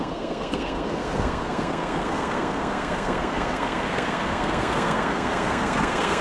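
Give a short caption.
Fast-flowing river running high after rain: a steady, even rush of water.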